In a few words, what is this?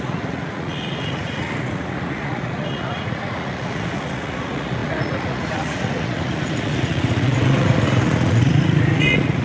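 street traffic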